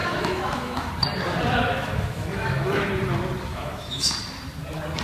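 Light thuds and knocks of juggling balls being caught and hitting the floor, a few sharp ones standing out, with faint voices underneath.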